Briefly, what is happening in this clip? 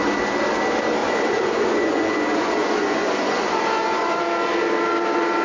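O-gauge model freight train rolling past on three-rail track: a steady rumble of wheels and motors.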